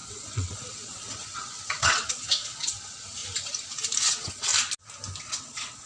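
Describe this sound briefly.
Steady sizzling hiss of chopped onions frying in oil in a kadhai, with a few light clinks and scrapes of utensils.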